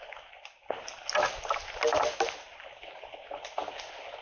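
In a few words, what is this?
footsteps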